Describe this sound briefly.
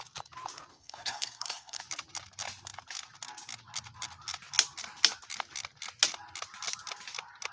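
Airsoft guns firing: many sharp clicking shots, scattered singly and in short quick strings.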